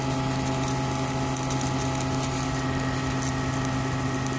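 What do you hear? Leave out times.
ZVS flyback driver running with a steady electrical hum, under the faint hiss and crackle of high-voltage discharge through the hot bulb glass, with a few sharp snaps.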